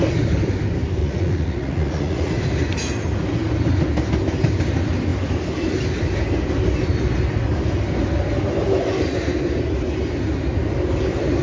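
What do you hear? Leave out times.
Norfolk Southern intermodal train of double-stack container well cars rolling past at close range. A steady, loud rumble and clatter of steel wheels on rail runs unbroken throughout.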